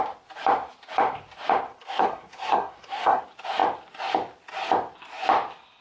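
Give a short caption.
Apple being peeled with a small knife, light scraping with a knock on the wooden board.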